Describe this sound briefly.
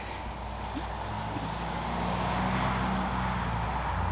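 Evening chorus of crickets and other insects, a steady high-pitched trill with no breaks, over a low steady hum.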